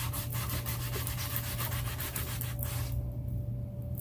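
A cloth rag rubbing thinned whitewash paint off a wooden cabinet door in quick repeated wiping strokes. The strokes pause about three seconds in and start again near the end.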